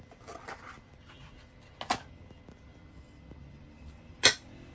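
Light handling noise of plastic printer parts, with two sharp clicks about two seconds in and again near the end, the second the louder, as a new drum cleaning blade is taken from its plastic holder on a glass-topped bench.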